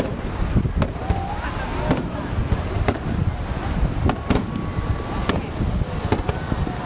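Aerial fireworks shells bursting in quick succession: about a dozen sharp bangs at irregular intervals, over a steady low rumble.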